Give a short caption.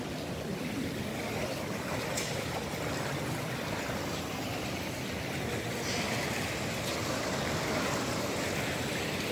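Ambient noise of a large, busy metro station concourse.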